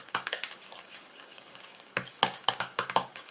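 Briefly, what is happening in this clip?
Small spatula stirring a thick cream in a stainless steel bowl: rapid scraping and clicking against the metal.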